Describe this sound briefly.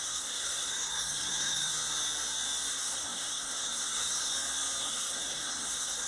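Power saw cutting through a car's metal body during a vehicle extrication.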